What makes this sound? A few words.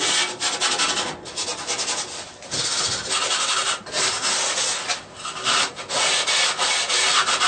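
scouring pad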